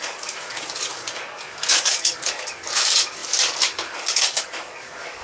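Blue painter's tape being peeled off a freshly painted wall: several short ripping, crackling pulls.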